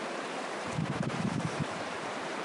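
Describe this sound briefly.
Steady rush of the Gallatin River's flowing water, with irregular splashing as a head is dunked in and pulled out.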